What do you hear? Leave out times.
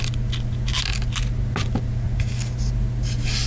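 Small chips of manganese metal tipped out of a small glass vial, clicking and scraping as they drop and slide on paper.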